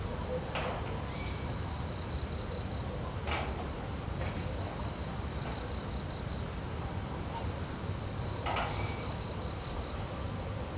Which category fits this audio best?
Soundscapes > Other